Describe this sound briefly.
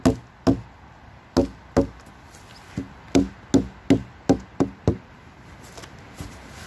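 Hatchet chopping notches into a wooden pole.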